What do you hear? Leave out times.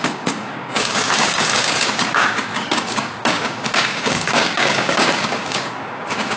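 Paintball markers firing: irregular sharp pops, some single and some in quick strings.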